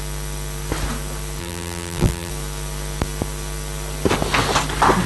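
Steady electrical mains hum from the venue's sound system between questions, broken by two short knocks about two and three seconds in.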